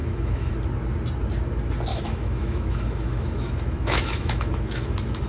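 Eating sounds: scattered crisp crunches and crinkles, thickest about four seconds in, over a low steady hum.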